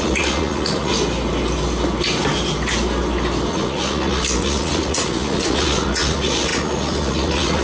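Eating crab legs and lobster tails: scattered small clicks and cracks of shell being handled and broken, over a steady low hum.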